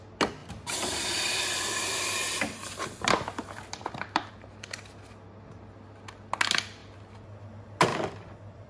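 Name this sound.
steam wand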